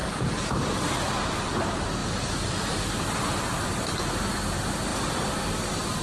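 A steady mechanical hum from a 1998 Mercedes-Benz AMG SL60 as its power side windows lower, with a sharp click a little under a second in.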